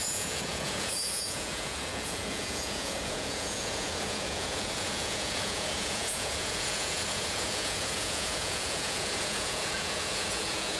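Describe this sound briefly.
Cars of a manifest freight train rolling past, a steady loud rumble and rattle of steel wheels on the rails, with a few brief high wheel squeals.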